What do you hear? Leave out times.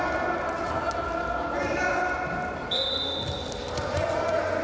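Men's voices shouting long calls during a standing Greco-Roman wrestling exchange, with scattered thuds and knocks from feet and bodies on the wrestling mat.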